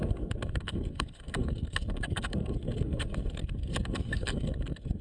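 Rapid, irregular clicks and clanks of metal climbing hardware (carabiners and harness fittings) being handled on a steel mesh platform, over a low rumble of wind on the microphone.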